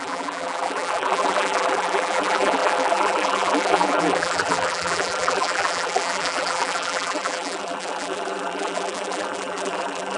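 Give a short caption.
Mountain stream running over rocks.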